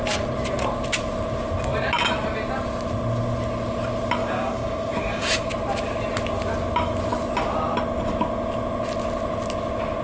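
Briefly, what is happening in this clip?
Scattered metal clinks and clicks of a lug wrench on a wheel's lug nuts as the wheel is tightened back onto the hub, with a few sharper knocks, over a steady hum.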